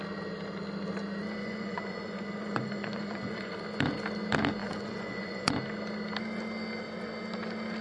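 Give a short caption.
The kinetic sculpture's motor hums steadily, its pitch stepping up several times as the machine is driven harder to raise the 'energy' of the tumbling pieces. Sharp clicks come at irregular moments as flying pieces strike the drum.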